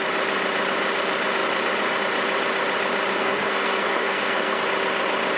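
John Deere 310SL backhoe loader's diesel engine running steadily with a constant whine, heard from inside the cab while the backhoe's hydraulics work the bucket open.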